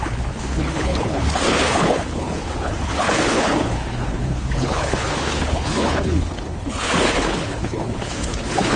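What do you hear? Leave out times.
Wind buffeting the microphone.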